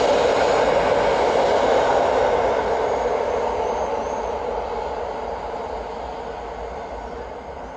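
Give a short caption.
Passenger coaches of a departing PKP Intercity train rolling past along the platform, their wheels running on the rails.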